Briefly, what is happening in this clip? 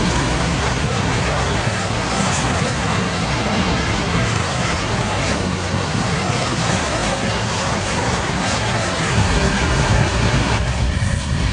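Freight train of covered hopper cars rolling past: a steady, loud rumble of steel wheels on rail with scattered clacks.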